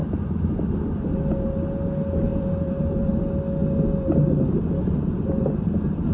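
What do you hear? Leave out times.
Seibu 8500 series rubber-tyred automated guideway transit car running, heard from on board as a steady rumble of tyres and drive.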